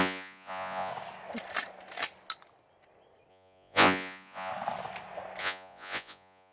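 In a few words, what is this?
shotgun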